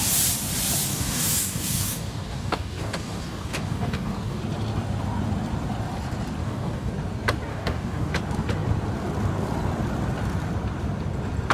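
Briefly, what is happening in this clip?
Steam locomotive on the 15-inch-gauge Romney, Hythe & Dymchurch Railway pulling away.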